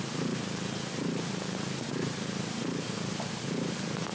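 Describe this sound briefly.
Domestic cat purring faintly and steadily while kneading and sucking a blanket.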